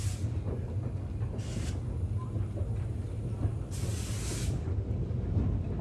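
Jones and Laughlin no. 58, a narrow-gauge steam switcher locomotive, starting off slowly: three loud hissing blasts of steam about two seconds apart, over a steady low rumble.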